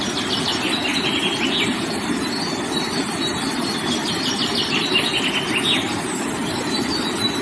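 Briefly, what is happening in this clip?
Songbirds singing in short, rapid high trills over the steady rush of a rocky stream.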